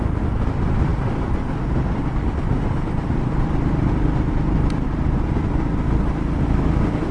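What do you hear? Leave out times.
Royal Enfield single-cylinder motorcycle running steadily at cruising speed, its engine mixed with steady wind rush.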